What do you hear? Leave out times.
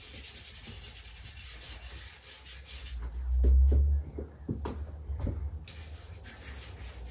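Charcoal being rubbed into drawing paper on an easel.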